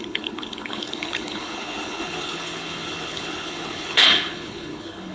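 Juice trickling and dripping into a glass bowl as grated vegetable is squeezed by hand. About four seconds in there is one sudden, louder wet sound as the squeezed handful is dropped into an enamel bowl.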